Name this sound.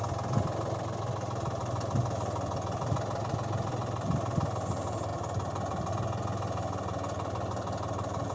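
tractor engine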